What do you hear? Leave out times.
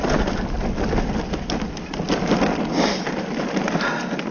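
Bicycle tyres rolling fast over a dirt trail strewn with leaves and grit, making a steady rushing noise with scattered clicks and rattles from the bike. A low rumble comes and goes as it runs.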